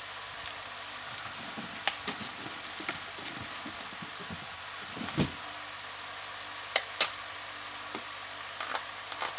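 Steady background hum with scattered rustles, clicks and soft knocks from hands handling cloth or nearby objects. The loudest is a dull thump about five seconds in.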